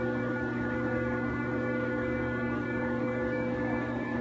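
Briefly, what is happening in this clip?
Steady electrical hum of saltwater reef aquarium equipment: a low drone with several higher steady tones over it, unchanging throughout.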